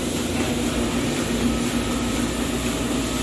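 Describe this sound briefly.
Dairy barn machinery running with a steady, unchanging hum and a noisy rush over it.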